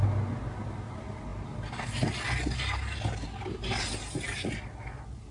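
Pencil scratching along the edge of a plastic curve ruler on pattern paper as a curved line is drawn, in two soft strokes about one and a half and three and a half seconds in, over a low steady hum.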